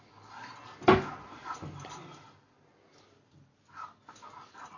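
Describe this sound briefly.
Mixing desiccated coconut and condensed milk by hand in a glass bowl: irregular knocks and clinks against the glass, with soft rustling of the mixture in between.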